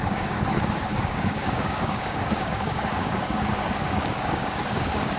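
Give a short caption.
Steady wash of ocean surf with wind buffeting the microphone, over a faint constant low hum.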